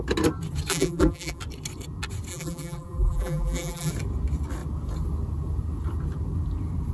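Small sharp clicks and taps of a circuit board and loose parts being handled on a workbench, the sharpest about a second in, then only faint handling noise.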